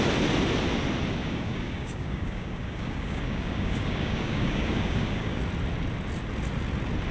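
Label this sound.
wind noise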